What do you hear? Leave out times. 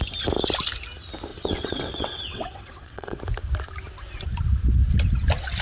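Shallow pond water sloshing and splashing around a person wading, with small splashes and knocks as plastic bottle traps are set in the water.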